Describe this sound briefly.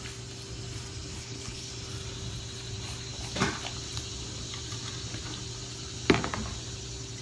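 Hands rubbing and handling a raw, seasoned spatchcocked chicken on a metal sheet pan, with wet handling noises and a few sharp knocks.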